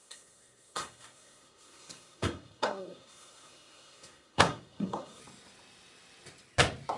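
Sharp knocks and bangs from a small competition robot and its plastic rings on the field, each with a brief ringing tail. They come mostly in pairs about two seconds apart, and the loudest are in the middle and near the end.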